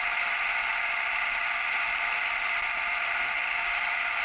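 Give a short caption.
A steady, even hiss in the upper-middle range that holds at one level without any rhythm or change.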